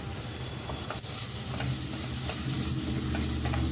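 Sliced onions sizzling in hot oil in a pressure cooker while a spoon stirs them, clicking and scraping against the metal pot. A low steady hum underneath gets louder about a second in.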